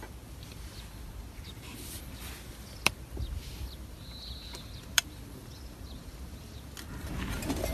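Two sharp clinks of a metal spoon against a stainless steel bowl, about two seconds apart, as rice is scooped out of it.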